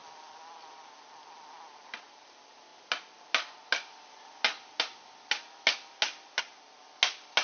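Stingless bees buzzing, a steady faint hum. From about two and a half seconds in, a run of about a dozen sharp clicks, roughly two a second, louder than the hum.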